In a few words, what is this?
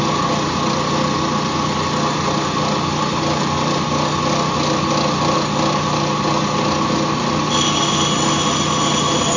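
brake lathe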